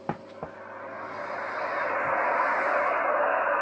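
Hiss of HF band noise from a Codan transceiver's speaker on the 20-metre band, between transmissions, after two short clicks. The hiss swells steadily over the seconds, as the receiver's gain recovers once the other station has stopped talking.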